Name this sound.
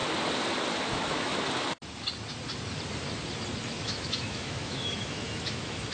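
river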